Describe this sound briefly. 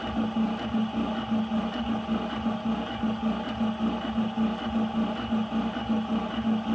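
High-pressure PCP air compressor running steadily with a hum and a fast, even pulsing from its pump strokes.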